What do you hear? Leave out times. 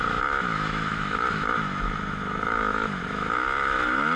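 2004 Honda CRF250R's four-stroke single-cylinder engine being ridden hard.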